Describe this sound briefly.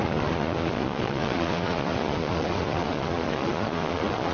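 Ocean surf breaking and washing up on a sandy beach.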